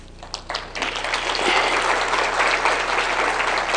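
Audience applauding: a few scattered claps about half a second in, then steady applause from about a second in.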